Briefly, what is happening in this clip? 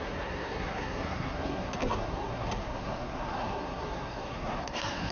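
Steady city traffic noise.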